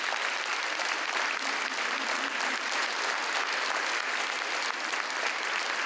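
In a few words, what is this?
applause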